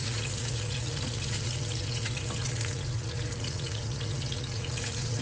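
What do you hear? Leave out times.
Egg frying in hot oil in a nonstick frying pan: a steady sizzle with a few sharp pops scattered through it, over a steady low hum.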